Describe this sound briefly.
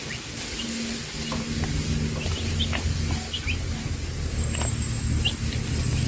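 Week-old broiler chicks peeping now and then with short high cheeps as they feed, over a low steady rumble.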